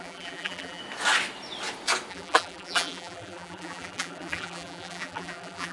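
Plastic clicking and crackling in a few sharp bursts as a cat chews on it, with a couple of short high chirps that fall in pitch.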